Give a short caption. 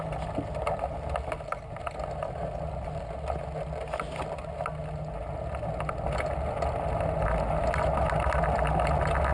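Bicycle rolling along a wooden boardwalk: a steady rumble from the tyres on the planks, with frequent small clacks and rattles.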